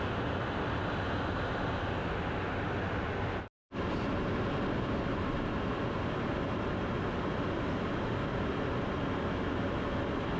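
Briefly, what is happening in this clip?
Steady cockpit noise of a Cessna Citation M2 twin-turbofan business jet in flight.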